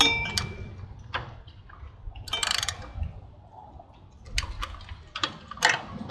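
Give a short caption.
Hand ratchet clicking in short, uneven strokes, with sharp metallic clinks of wrenches against the motorcycle's engine parts, as the new oil filter is worked into place in a tight spot.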